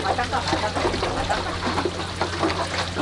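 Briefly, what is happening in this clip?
Hands rinsing cut pieces of raw seafood in a plastic bowl of water: irregular splashing and sloshing.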